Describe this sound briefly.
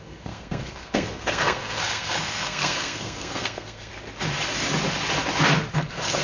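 Hand sanding the steel body of a circular saw blade with 280-grit wet-or-dry sandpaper to take off leftover surface rust.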